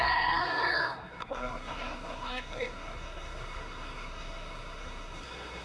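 A child's voice holding one loud drawn-out note for about a second. Then, after a cut, a truck engine running steadily as a low rumble outdoors, with faint voices.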